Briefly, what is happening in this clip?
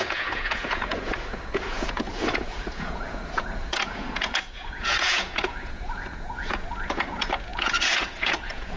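Pump-action shotgun being loaded by hand: a run of small metallic clicks and clinks as shells are pushed into the tube magazine, with several louder clacks spread through.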